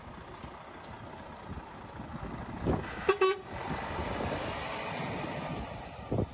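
Volvo FH 500 tractor unit's diesel engine running as the truck drives past and turns, with a brief toot of its horn about halfway through.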